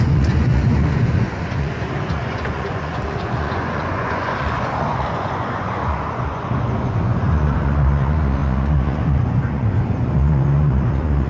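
Street traffic: cars passing on the road, a steady wash of engine and tyre noise that swells in the middle as a vehicle goes by.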